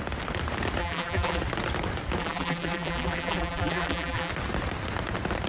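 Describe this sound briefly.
Steady rain falling, a dense patter of drops hitting surfaces. No kookaburra call is heard.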